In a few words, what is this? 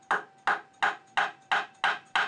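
mallet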